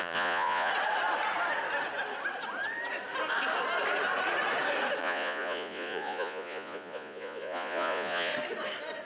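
Audience laughing and chuckling, many voices at once.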